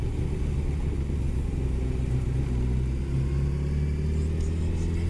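Honda CBR1000RR's inline-four engine running as the bike rolls slowly, then pulling harder with a rising pitch in the last couple of seconds. A heavy low rumble of wind on the microphone lies over it.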